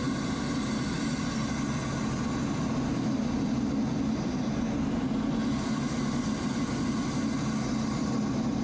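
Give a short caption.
Steady in-flight drone of an aircraft engine and rushing air heard inside a chase plane's cockpit, with a faint high whine on top.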